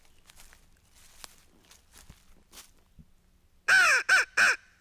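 Crow call blown by mouth as a turkey-hunting locator call: four loud, harsh caws in quick succession about three and a half seconds in, the first the longest, sounded to make a gobbler answer.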